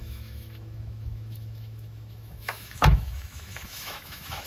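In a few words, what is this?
car door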